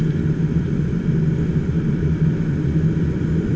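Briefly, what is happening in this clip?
Diamond HK-36 Dimona motorglider's engine and propeller running steadily in flight, heard from inside the cockpit.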